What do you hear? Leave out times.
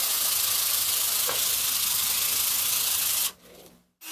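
Steel multitool blank being wet-sanded on an abrasive strip, starting with a burst of rapid, even rubbing strokes. After a short break a small electric power tool runs steadily for most of the rest.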